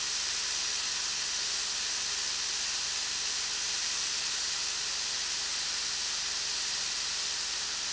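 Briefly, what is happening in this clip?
Steady rushing hiss of water pouring through the large wooden mine-pump water wheel (konsthjul) as it turns at full speed.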